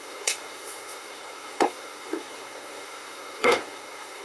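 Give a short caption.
Hollow plastic toy figures being handled and set down on a tabletop.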